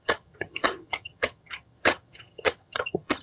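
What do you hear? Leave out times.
Close-mic chewing of a mouthful of sea grapes and flying fish roe.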